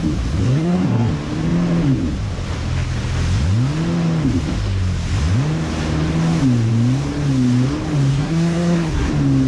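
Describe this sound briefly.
Jet ski engine running at speed.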